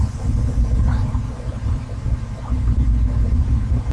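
Low, steady background rumble with a faint hiss, no speech.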